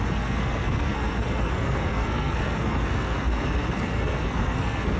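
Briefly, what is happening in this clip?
Steady road and wind noise heard inside a car driving along a highway: tyres on the road and air rushing past, an even, unchanging rush that is heaviest in the bass.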